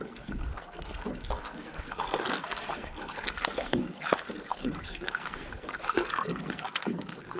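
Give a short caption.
Water lapping and splashing lightly in small irregular slaps.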